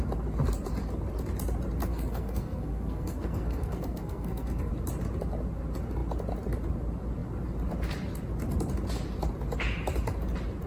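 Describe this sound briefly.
Typing on a laptop keyboard.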